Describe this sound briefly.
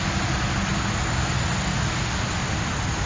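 Steady creek ambience: an even hiss of flowing water, with a constant high-pitched insect drone over it.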